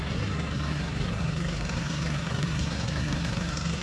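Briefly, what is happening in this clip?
Outrigger bangka boat's engine running steadily under way, an even low drone with water rushing past the hull.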